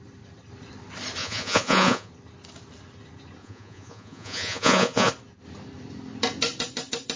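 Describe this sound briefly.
Hand and tool work on wooden boards.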